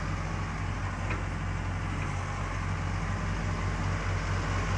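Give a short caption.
Case Poclain 688B crawler excavator's diesel engine running steadily while the machine is worked: the upper structure slews and the boom and bucket move.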